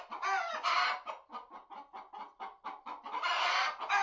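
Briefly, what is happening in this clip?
Hens in a hen house clucking in a dense, rapid chatter.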